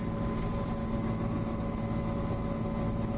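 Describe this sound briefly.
Diesel engine and road noise of a MAN CAS 24 fire tender, heard from inside the cab while it drives at a steady speed. It is a constant loud drone with a faint steady whine above it.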